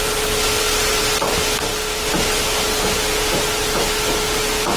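A handful of light metallic clicks and taps, the sharpest about one and a half seconds in, as a 90-degree hydraulic fitting is turned by hand into the port of a front-lift ram, over a steady hum and hiss.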